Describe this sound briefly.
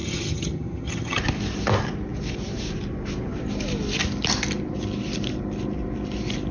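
A football jersey being unfolded and handled by hand: faint fabric rustling over a steady low hum.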